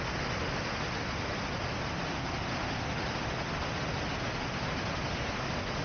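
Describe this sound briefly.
Musonda Falls rapids pouring through the rocks below, a loud, steady rush of whitewater.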